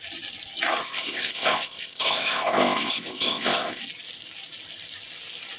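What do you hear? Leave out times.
Mutton frying in a pan for kosha.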